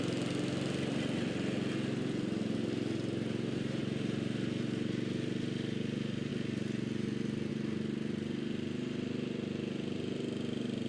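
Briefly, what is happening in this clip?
1983 Bolens G11 lawn tractor's 11 hp Briggs & Stratton single-cylinder engine, with raised compression and a different cam, running steadily under load while its mower deck cuts tall grass.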